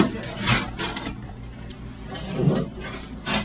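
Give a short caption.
Wrapping paper rustling and crinkling as a baby pulls at a wrapped present in short bursts.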